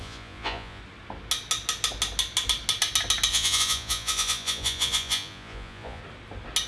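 Ratchet pawl clicking over the toothed wheel of a hand crank on a homemade hydraulic press frame. The fast, even clicks come about nine a second for some four seconds, starting about a second in, and one lone click follows about a second later.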